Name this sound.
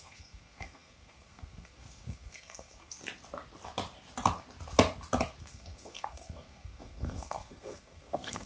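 dog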